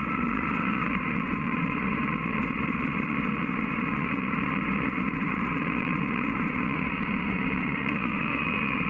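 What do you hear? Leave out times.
BMW GS motorcycle's boxer-twin engine running steadily on the road, heard from a camera mounted on the bike.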